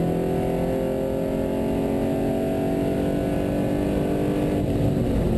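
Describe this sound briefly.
A car's engine heard from inside the cabin, driven hard on a race track.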